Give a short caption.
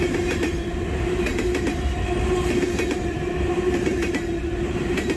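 Loaded oil-train tank cars rolling past close by: a steady rumble of wheels on rail with clickety-clack over the rail joints and a steady whining tone under it.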